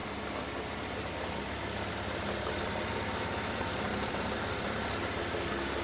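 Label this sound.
paper jogger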